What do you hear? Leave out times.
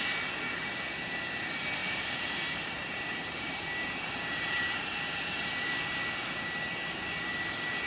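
McDonnell Douglas MD-80's rear-mounted Pratt & Whitney JT8D turbofans running at taxi power.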